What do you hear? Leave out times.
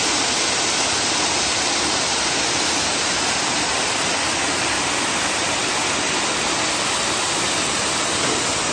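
Waterfall with water falling and splashing: a steady, even rush that holds the same level throughout.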